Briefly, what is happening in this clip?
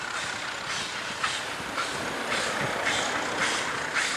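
WAGR W-class 4-8-2 steam locomotive W945 working a passenger train.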